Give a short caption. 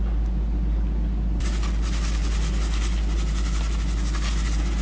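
Raw cane sugar being poured and shaken over a salad in a glass bowl.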